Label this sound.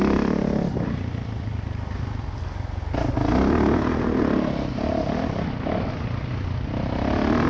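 dirt bike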